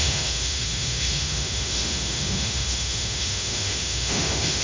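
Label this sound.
garden hose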